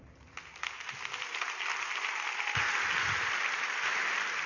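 Large audience applauding in a big hall. The clapping builds about a second in, swells again near the middle and then holds steady.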